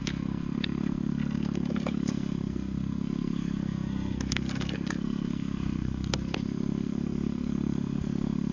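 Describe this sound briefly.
A small engine running steadily.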